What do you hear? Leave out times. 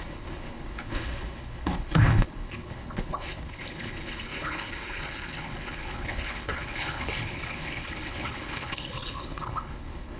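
Knocks and clinks as the small metal starting-engine fuel tank off a Farmall MD and its rubber plug are handled.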